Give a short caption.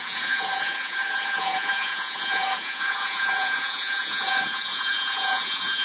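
CNC router spindle running with a steady high whine as its bit carves relief patterns into a wooden door panel, the tone breaking up into short pulses through much of the cut.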